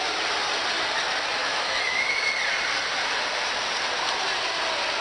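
Steady din of a busy shopping-mall hall: crowd murmur and hiss at an even level, with faint voices in the background.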